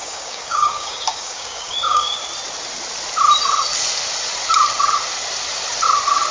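A short, buzzy animal call repeated about every second and a quarter, over a steady sizzle from onions frying in the wok. A sharp metallic click near the end.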